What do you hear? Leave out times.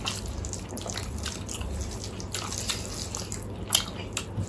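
Close-up eating sounds of two people eating rice and curry by hand: chewing, with many small scattered clicks and squishes of fingers mixing rice on steel plates, over a low steady hum.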